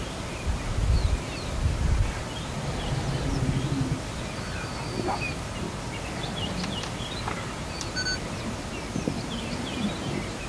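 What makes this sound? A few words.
birds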